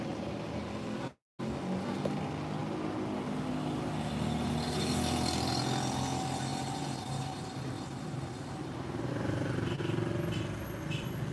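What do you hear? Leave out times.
A road vehicle's engine running steadily, with traffic noise in the background.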